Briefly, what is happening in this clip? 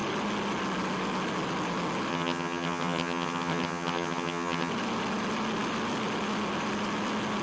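Tamiya Wild Willy 2 radio-control truck driving, picked up by a camera mounted on the truck: the electric drivetrain gives a steady whine whose pitch shifts only slightly, over an even, rough running noise.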